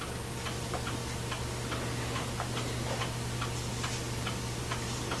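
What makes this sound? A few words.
ticking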